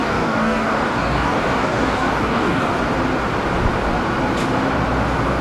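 Steady vehicle noise: an even rumble with a hiss, with one short knock about three and a half seconds in.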